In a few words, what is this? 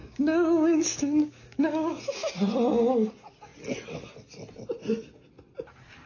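voice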